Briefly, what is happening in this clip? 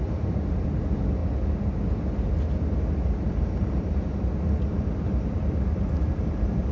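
Steady cabin noise of an Airbus A319 airliner on final approach: a constant deep rush of engine and airflow noise.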